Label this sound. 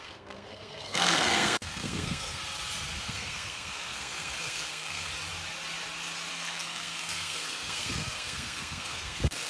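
angle grinder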